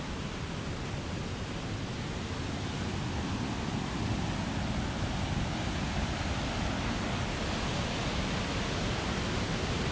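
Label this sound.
river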